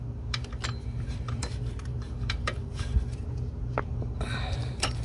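Scattered light metallic clicks and clinks of hand tools and metal engine parts being handled, over a steady low hum, with a short rustle near the end.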